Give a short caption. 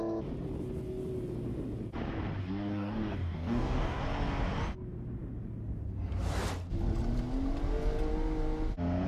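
A Jeep Wrangler JK's V6 engine being driven hard off-road, revving with its pitch climbing and falling back several times as it accelerates through the gears.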